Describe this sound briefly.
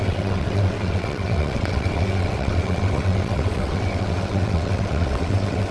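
A steady low mechanical hum, like a motor or engine running at constant speed, unchanging throughout.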